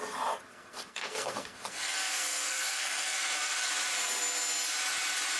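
A few scratchy pencil strokes on a pine block. Then, about one and a half seconds in, a benchtop table saw starts running steadily, an even, loud whirring hiss with a faint whine.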